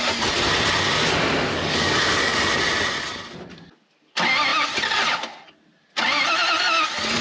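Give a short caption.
Dodge W300 dump truck's carburetted engine cranking on the starter, being primed with a splash of gas poured into the carburetor.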